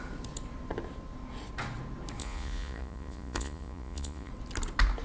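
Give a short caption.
Scattered, irregular clicks of a computer keyboard as keys are pressed.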